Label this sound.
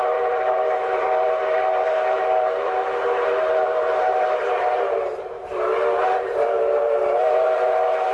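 steam locomotive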